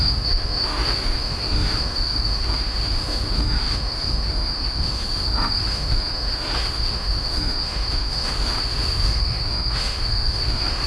path of seasons, Piramida, Maribor, Slovenia - walk with silky red disc
high grass, crickets, silk, steps, wind